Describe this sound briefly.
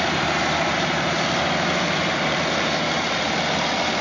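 Diesel farm tractor engines running steadily as a procession of tractors drives slowly past, one after another, the drone shifting as each one goes by.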